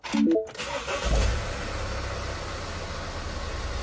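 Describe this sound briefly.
Mini Countryman diesel engine starting on a freshly fitted battery.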